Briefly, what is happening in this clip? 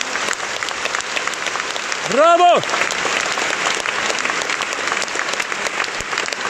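Concert-hall audience applauding steadily for a singer after an operatic aria.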